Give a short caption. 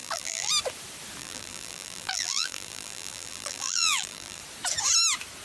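Young sphynx kitten mewing over and over.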